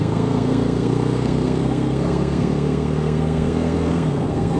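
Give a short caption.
GPX motorcycle engine running under way.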